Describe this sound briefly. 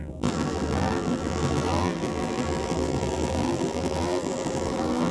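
A 1970 Arctic Cat Panther snowmobile's two-stroke engine running.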